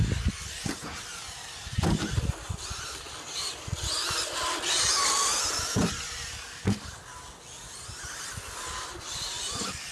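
Team Associated B5M 2WD electric RC buggy running on a plastic-tile track: its motor and drivetrain whine rises and falls as it passes close. A few sharp knocks come from the car striking the surface.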